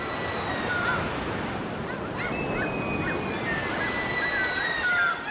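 Ocean surf washing steadily, with high thin tones over it: some held for a second or two, others short rising and falling swoops, thickest about halfway through and again near the end.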